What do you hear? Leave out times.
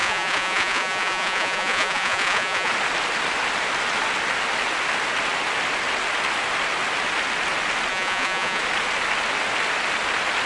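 Large concert audience applauding steadily, a sustained ovation of dense clapping with no break.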